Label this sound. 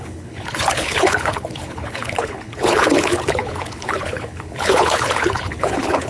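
water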